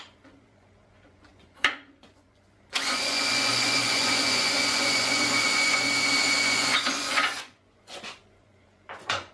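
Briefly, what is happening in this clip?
Handheld electric drill boring tapping-size holes into the RF30 mill drill's head casting.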